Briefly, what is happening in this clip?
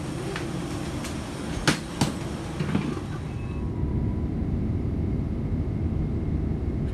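Jet airliner cabin noise in flight.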